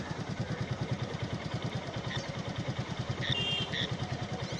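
Auto-rickshaw engine idling with a steady, rapid low putter. A few short high chirps sound about two and a half to four seconds in.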